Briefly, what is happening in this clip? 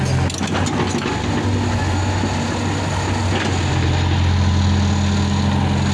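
Excavator's diesel engine running steadily close by as its bucket digs up broken road surface, with a few sharp knocks.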